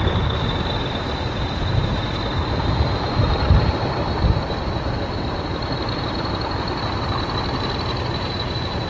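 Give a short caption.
Diesel locomotive approaching at low speed, its engine running with a high whine that rises slowly in pitch as it draws nearer.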